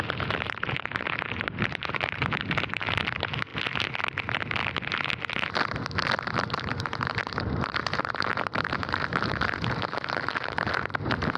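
Steady rush of wind over the microphone, crackling with rain hitting it, from riding a motorbike through heavy rain.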